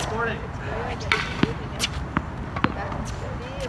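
Tennis ball struck by rackets and bouncing on a hard court during a rally: one sharp crack about a second in, then several lighter pops over the next second and a half.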